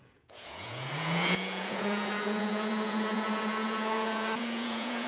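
Electric random orbital sander switched on about half a second in, its motor winding up in a rising whine, then running steadily as it sands a pine board smooth for staining; its pitch steps up slightly near the end.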